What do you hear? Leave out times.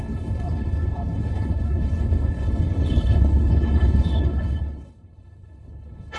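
Volvo coach heard from inside its cab.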